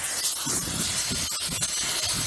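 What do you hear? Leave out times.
Compressed air hissing steadily from a long blow-gun wand pushed into a fitting on a steam locomotive's rusted cylinder head.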